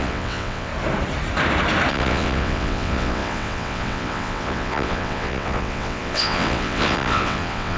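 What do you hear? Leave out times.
Heavy vehicles rolling over a ferry's steel loading ramp and deck grating: continuous metallic rattling and clanking over a low engine rumble, with sharp metal knocks now and then.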